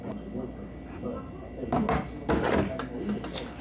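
Handling noise from objects being moved on a tabletop: quiet at first, then a few short knocks and clicks from about two seconds in, with some rustling.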